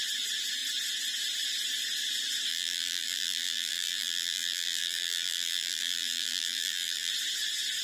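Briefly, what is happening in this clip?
A steady, high-pitched hiss that holds unchanged throughout, with no distinct calls or knocks standing out.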